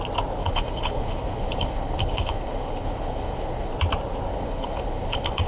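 Computer keyboard keys clicking as a short search term is typed. The keystrokes come irregularly, a few quick ones at a time with pauses between.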